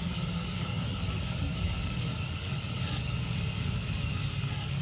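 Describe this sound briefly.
Steady low rumble of a moving road vehicle.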